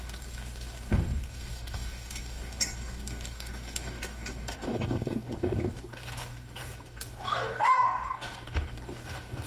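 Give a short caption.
Kitchen clatter of cooking and eating.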